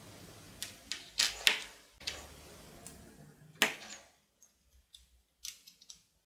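Handling noise: a small brass coin or washer clicking and tapping against the metal barrel of a soldering iron and the wooden tabletop. There are a handful of sharp clicks, the loudest about four seconds in.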